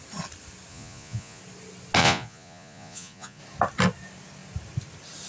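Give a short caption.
Knife chopping frogs on a cutting board: a few sharp, separate chops.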